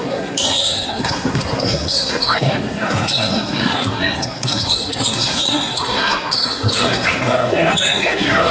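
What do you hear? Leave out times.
Basketball game sounds in an echoing gym: a ball dribbling on the hardwood court.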